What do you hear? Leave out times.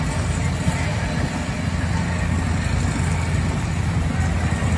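Steady city road traffic.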